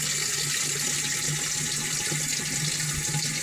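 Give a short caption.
Water from a wall tap running into a clay water pot (matka) as it is rinsed and filled.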